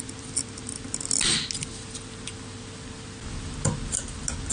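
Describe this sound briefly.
Desoldering on a small motor's circuit board.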